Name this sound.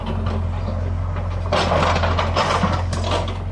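excavator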